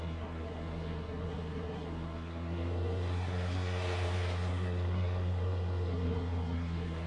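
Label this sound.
outboard motor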